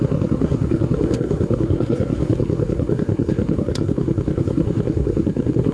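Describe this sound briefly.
A small engine running steadily with a fast, even putter, and a few faint clicks over it.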